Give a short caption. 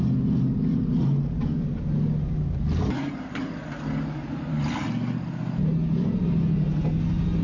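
The Jeep CJ rock crawler's 6.0-litre LS LQ9 V8 engine is revving up and down under load as the Jeep climbs over rocks on 49-inch tyres. The pitch rises and falls with the throttle.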